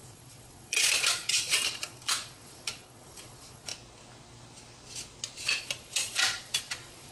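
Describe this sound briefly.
Polymer Magpul MOE carbine handguard pieces and metal AR-15 upper parts clicking and clattering as they are handled and fitted together. The sharp clacks come in irregular clusters, with quiet stretches between.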